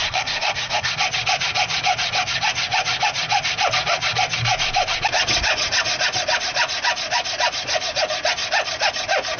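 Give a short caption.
Thin hand saw cutting across a block of wood in quick back-and-forth strokes, scoring a shallow kerf.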